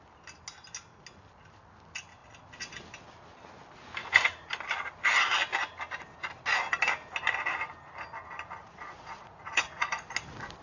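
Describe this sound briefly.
Hand ratchet wrench clicking in quick runs, with metal clinks, as exhaust header bolts are turned.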